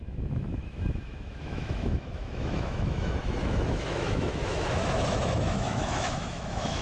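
Boeing 737-400's CFM56-3 turbofan engines on landing approach: a jet roar with a high whine that swells as the airliner passes low overhead, loudest about five seconds in.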